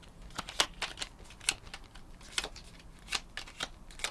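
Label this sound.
playing cards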